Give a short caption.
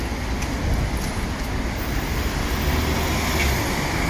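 Steady city street traffic.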